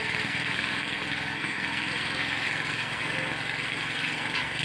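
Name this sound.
engine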